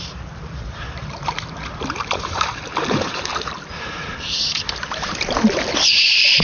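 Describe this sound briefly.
Water splashing and trickling as a hooked smallmouth bass is fought on a fly line.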